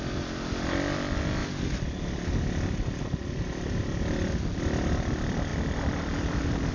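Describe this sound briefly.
Single-cylinder four-stroke pit bike engine being ridden hard on a dirt trail, its revs rising and falling continuously.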